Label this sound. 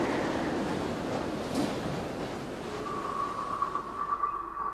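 sound effect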